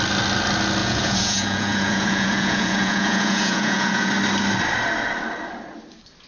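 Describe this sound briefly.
Water-cooled lapidary saw cutting opal rock.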